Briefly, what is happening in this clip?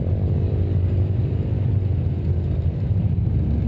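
Golf cart running steadily as it drives along a dirt track, with other engines now and then revving up and down in pitch.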